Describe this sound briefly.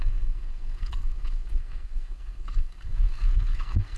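Wind buffeting a helmet-mounted camera's microphone with a heavy, gusting rumble during a fast mountain-bike descent, over the hiss of tyres rolling on a dirt trail. Scattered sharp clicks and knocks come from the bike rattling over bumps.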